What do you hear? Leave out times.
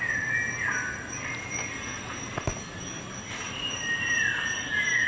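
Birds chirping and twittering in many short calls that slide up and down in pitch.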